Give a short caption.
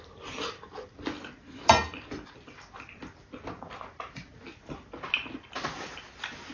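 Close-miked eating: a man chewing and smacking on rice and spicy octopus adobo eaten by hand, with many small wet mouth clicks.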